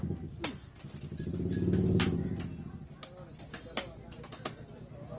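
A motor vehicle's engine passing close by, swelling to its loudest about two seconds in and then fading, with scattered sharp knocks of fish pieces being handled on a wooden chopping block.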